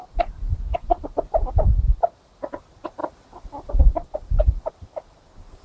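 Rooster's food call: a run of short, repeated clucks, two or three a second, summoning the hens to food he has found. Low rumbling comes and goes beneath the calls.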